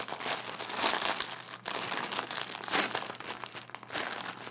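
A plastic courier mailer and a clear plastic product bag crinkling and rustling in the hands as the parcel is opened and the item pulled out, in irregular crackly bursts.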